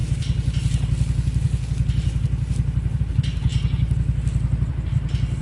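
An engine running steadily, heard as a low, rapid, even pulsing, with footsteps crunching on dry straw every half second or so.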